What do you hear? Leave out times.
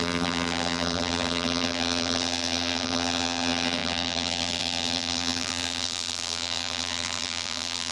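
Farm tractor's diesel engine at full throttle under heavy load, dragging a tractor-pulling weight-transfer sled.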